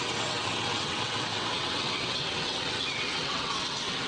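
Loud, steady rushing rumble of a subway-themed dark ride's train car running through a dark tunnel, with a low hum underneath.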